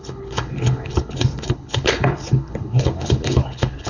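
A deck of oracle cards being shuffled by hand: a quick, irregular run of card flutters and edge clicks.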